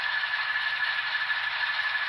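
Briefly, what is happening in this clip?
N scale model freight train backing slowly along the track: a steady whir with a constant high whine running through it.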